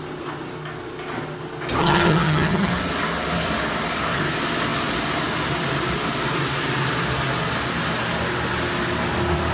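Somat food-waste pulper switched on about one and a half seconds in: a sudden start, then a steady loud rush of motor and water as the machine runs.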